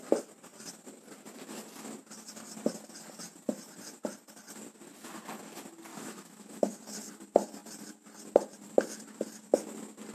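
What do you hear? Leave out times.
Felt-tip marker writing on a whiteboard: irregular taps and short strokes of the tip on the board.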